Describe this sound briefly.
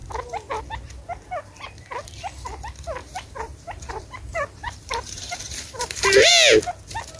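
Wild birds chirping with many short notes throughout.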